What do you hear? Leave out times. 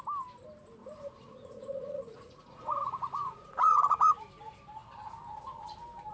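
Zebra dove (perkutut) singing persistently.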